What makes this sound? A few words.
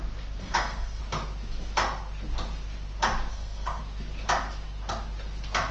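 clock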